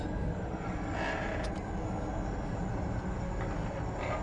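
Steady low rumble of desert wind, with a few brief, fainter higher sounds over it about a second in and near the end.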